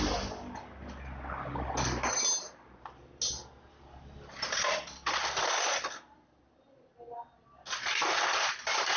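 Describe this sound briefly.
Hands working inside an opened old transformer welding machine.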